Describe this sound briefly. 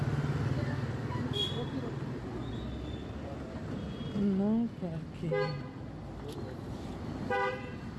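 Busy street traffic: motorcycle and car engines passing.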